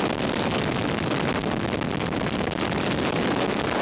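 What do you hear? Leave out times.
Wind rushing over the microphone of a motorcycle at highway speed, with engine and road noise beneath. The rush swells louder a few times.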